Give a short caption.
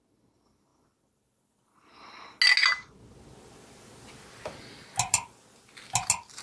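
Glass and metal kitchenware clinking: a quick run of ringing clinks.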